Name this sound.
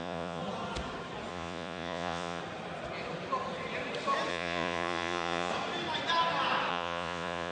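crowd voices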